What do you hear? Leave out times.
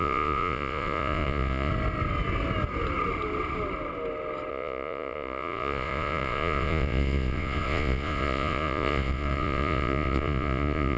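Radio-controlled T-28 Trojan model plane's motor and propeller running through a landing.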